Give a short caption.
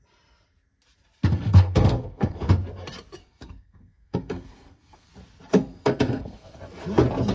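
Irregular knocks, clunks and rattles of an air cleaner and aluminium intake tube being handled and worked into a car's engine bay.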